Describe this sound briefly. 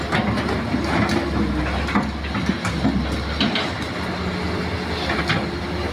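Diesel engine of a Hitachi hydraulic excavator running steadily under load while it loads soil into a dump truck.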